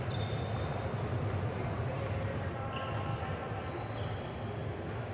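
Basketball game on a hardwood court: sneakers squeaking in many short, high chirps and a ball being dribbled, over a steady low hum and background voices.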